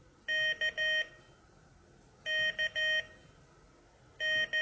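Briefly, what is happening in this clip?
Morserino-32's loudspeaker beeping its Morse sidetone as the letter K (dah-dit-dah) is keyed on the paddle.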